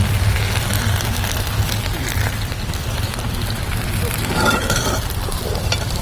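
Campfire crackling in a steel fire ring, over a steady low hum, with a short clatter about four seconds in.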